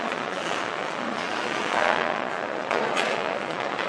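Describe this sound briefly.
Ice hockey play in a rink: repeated sharp knocks of pucks and sticks on the boards and ice, with voices shouting from the players and the bench.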